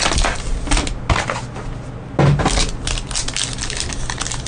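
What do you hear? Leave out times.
A foil-wrapped Topps Tier One trading card pack is handled and torn open, the foil crinkling and tearing in short crackly bursts.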